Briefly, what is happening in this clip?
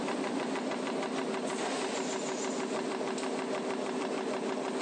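High-speed progressive stamping press with a carbide die punching motor rotor and stator laminations from steel strip, running continuously at about 380 strokes a minute: a fast, even clatter of strokes over a steady hum.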